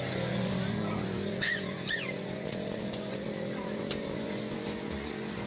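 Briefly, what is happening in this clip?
A loud, steady droning hum holding several pitches at once, with short high chirps and squeaks scattered through it.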